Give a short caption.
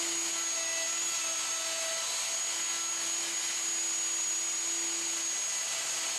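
Festool dust extractor switched on and running steadily.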